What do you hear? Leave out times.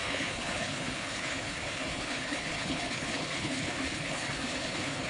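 Small steam tank locomotive standing with steam up, hissing steadily and evenly, with a low steady hum beneath.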